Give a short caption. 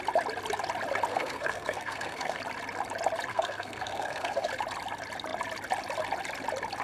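Small stream babbling and trickling steadily, with a constant flicker of small gurgles.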